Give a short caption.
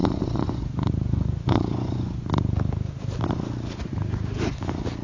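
Tabby cat purring steadily close up.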